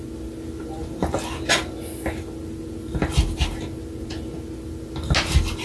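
Kitchen knife slicing smoked sausage on a plastic cutting board: faint, irregular taps as the blade goes through and meets the board, a little louder near the end.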